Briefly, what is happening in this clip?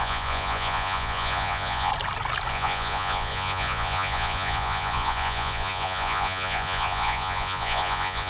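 Water trickling from a bamboo spout and splashing onto wet rocks below, an even, unbroken pouring sound.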